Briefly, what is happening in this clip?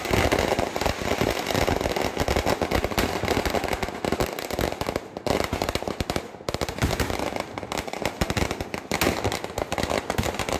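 Vedikkettu fireworks: a dense, continuous barrage of rapid firecracker bangs, with aerial shells bursting overhead and a few momentary breaks in the barrage.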